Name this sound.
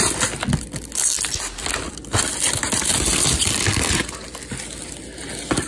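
plastic wrap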